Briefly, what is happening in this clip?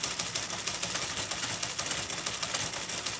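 Electromechanical teleprinter printing text, a fast, steady clatter of type strikes over its running motor.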